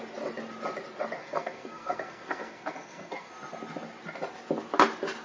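Tailor's shears snipping through blouse lining fabric, a quick run of crisp cuts at several snips a second, with one sharper, louder click about five seconds in.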